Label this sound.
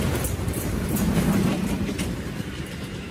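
steam train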